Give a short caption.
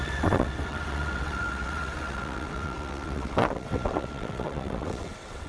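A GWR Class 158 diesel multiple unit running past on the curved platform line, with a steady low diesel drone and clanks from the wheels over the track.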